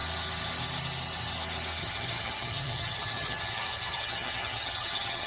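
DIY CNC mill engraving, its spindle running at about 4,900 rpm: a steady hum with a constant high whine over it.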